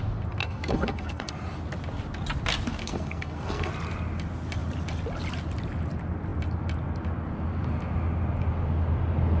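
Water lapping and sloshing against a plastic kayak hull and the bridge pilings, over a steady low rumble. Scattered small knocks and clicks run through it, the sharpest about a second in.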